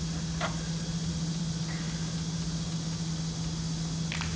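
A steady low hum with a few faint clicks and ticks from hand-screwdriver work, driving a small screw into the water heater's thin sheet-metal bracket.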